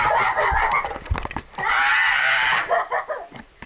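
A child making silly wordless vocal noises close to the microphone, ending in a drawn-out cry of about a second, with a few sharp knocks just before it.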